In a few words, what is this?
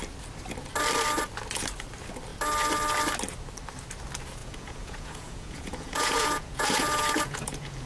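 sewing machine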